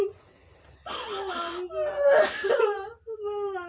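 A young woman crying and wailing: a short sob, then long drawn-out wavering cries. She is distressed, believing her mother is gravely ill.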